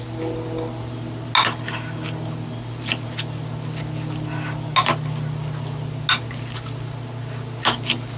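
A spoon clinking four times against a glass bowl while stirring chopped shrimp ceviche, over a steady low hum.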